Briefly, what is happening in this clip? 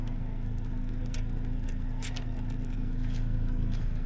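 Engine idling steadily with a low hum, while raindrops make scattered light ticks and taps.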